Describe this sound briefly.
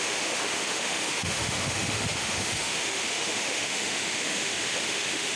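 Steady rushing of flowing water.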